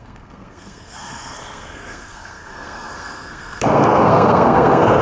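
Milkweed seed fluff in a bucket being set alight: a faint hiss, a sharp click about three and a half seconds in, then a loud steady rush of flame as the fluff burns.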